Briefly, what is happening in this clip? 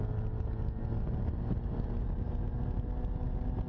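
Engine of a Centaur 7, an open Lotus Seven-style sports car, pulling hard as the car accelerates.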